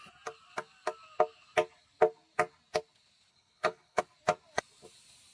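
Hammer blows, about a dozen sharp strikes in two runs of roughly three a second with a short pause between them.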